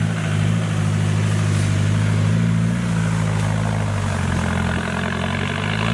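Land Rover Defender engine revving hard under load as it climbs a loose, leaf-covered slope with its wheels spinning. The revs hold high, then ease off and drop near the end.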